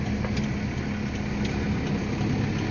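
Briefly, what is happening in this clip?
Vehicle engine running as the vehicle drives slowly, heard from inside the cab. It is a steady low hum whose pitch shifts a few times with engine speed.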